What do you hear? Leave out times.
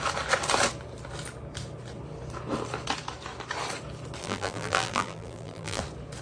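Plastic shrink wrap being torn and crumpled off a trading-card hobby box, with the cardboard box and card packs handled.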